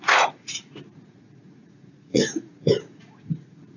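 A person coughing in two short bouts: three coughs right at the start, then two more with a faint third about two and a half seconds in.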